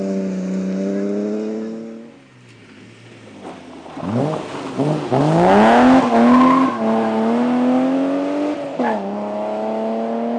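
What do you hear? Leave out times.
BMW E30 325i rally cars' 2.5-litre straight-six engines revving hard up through the gears and dropping back off the throttle as they pass, one after another.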